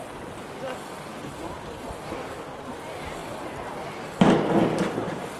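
A diver's entry into the pool off a 1-metre springboard: a sudden loud splash about three-quarters of the way in that dies away over about a second, after quiet outdoor pool ambience.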